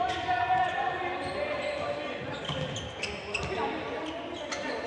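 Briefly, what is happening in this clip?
Voices calling and shouting in a large, echoing sports hall, with the repeated knocks of a futsal ball being kicked and bouncing on the hard court.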